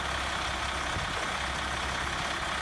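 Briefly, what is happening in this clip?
Ford L8000 spray truck's diesel engine idling steadily, with a few sharp clunks while its spray booms are raised.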